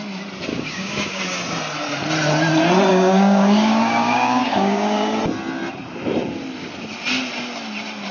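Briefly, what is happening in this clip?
Rally cars' engines revving hard as they drive along a tarmac stage, engine pitch climbing and dropping again and again as the cars accelerate and change gear.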